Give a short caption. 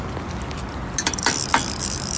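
Spinning rod and reel handled while a hooked batfish is held at the surface.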